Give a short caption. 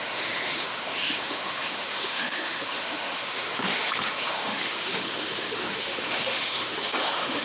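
Pork sizzling on a charcoal grill's wire grate, with scattered light clicks of metal tongs as the slices are turned, and a bird, likely a dove, cooing in the background.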